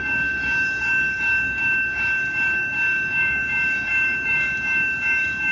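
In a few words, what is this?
crossing bell, train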